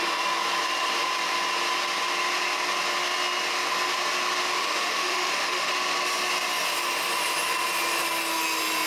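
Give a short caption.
Benchtop table saw running and cutting cedar boards: a steady motor whine with rough cutting noise over it.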